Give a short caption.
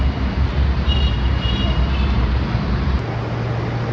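Steady outdoor street and traffic rumble with a low hum.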